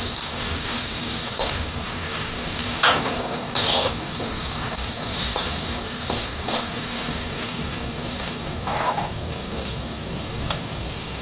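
Diced onion, capsicum and cabbage sizzling in hot oil in a wok on high heat while a slotted spatula stirs and scrapes them around. The spatula strokes come every second or two through the first half, then thin out to a steadier, quieter sizzle.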